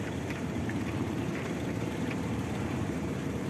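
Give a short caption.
Fishing boat's engine running steadily under way, with the rush of spray and choppy waves along the hull.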